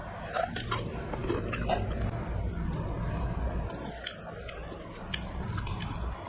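Close-up wet eating sounds: chewing and lip-smacking of rice and curry gravy eaten by hand, with many short, sharp smacks and clicks.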